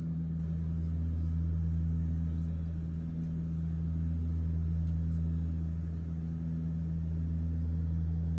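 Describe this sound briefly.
Cabin drone of a Saab 340's twin turboprops in cruise.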